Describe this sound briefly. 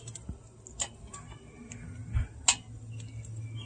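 Metal tongs clicking and tapping against a charcoal grill's wire grate and a plate as strips of pork belly are moved onto the grill: a scattering of single sharp clicks.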